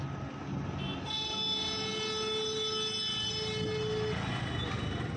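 Road traffic noise with one long, steady vehicle horn blast starting about one and a half seconds in and lasting some three and a half seconds.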